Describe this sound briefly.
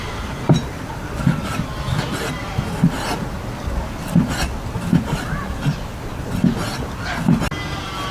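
A cleaver cutting pieces of pig stomach on a wooden chopping board.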